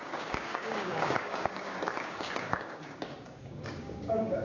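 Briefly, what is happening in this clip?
Audience applauding.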